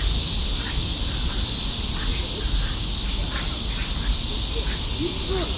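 Steady high-pitched insect chorus of summer, over a low rumble, with faint distant voices near the end.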